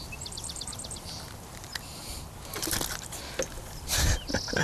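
Handling noises as a freshly caught largemouth bass is unhooked in a kayak: a short rapid rattle under a second in, a sharp tap near three seconds, and a loud thump a little after four seconds.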